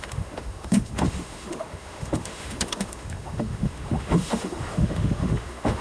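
Wind buffeting the microphone aboard a small open fishing boat at sea, with irregular knocks and slaps from the hull and the water.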